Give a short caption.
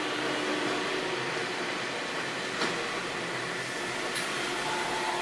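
Sendai City Subway 1000N-series train heard from inside the car while running.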